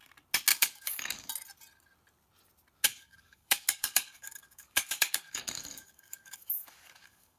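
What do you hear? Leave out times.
Claw hammer striking the thin-gauge steel of a cut square-tube piece resting on a wooden block, shaping its curved edge: sharp metallic taps with a brief ring.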